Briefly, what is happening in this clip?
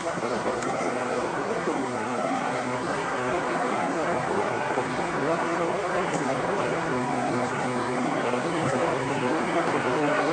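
Diesel locomotive of a freight train approaching, its engine drone and running noise growing steadily louder.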